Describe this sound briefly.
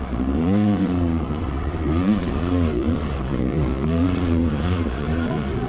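Off-road motorcycle engines revving up and dropping back in uneven bursts as the bikes claw up over rocks.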